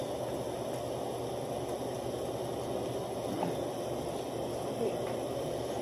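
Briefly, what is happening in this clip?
Indistinct low voices murmuring in a room over a steady low hum.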